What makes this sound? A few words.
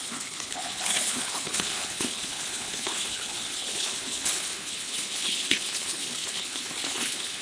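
grill sizzle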